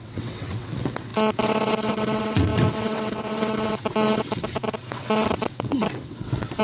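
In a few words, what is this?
buzz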